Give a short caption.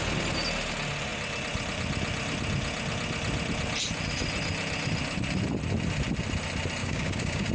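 Willys CJ6 Jeep engine idling steadily.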